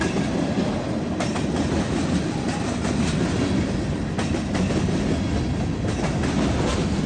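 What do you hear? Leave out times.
Freight train of tank cars and covered hoppers rolling past close by: a steady rumble of steel wheels on rail, with repeated clacking as the wheels cross rail joints.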